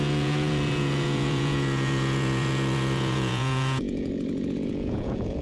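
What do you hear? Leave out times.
Small gas engine of a Viper Quick-Start ice auger idling.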